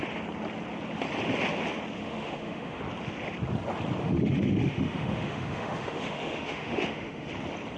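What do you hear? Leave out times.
Sea surf washing on the shore.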